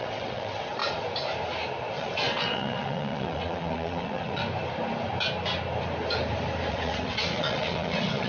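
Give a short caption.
Steady roar of a high-pressure gas wok burner running at a big flame, with a metal spatula striking and scraping the steel wok several times.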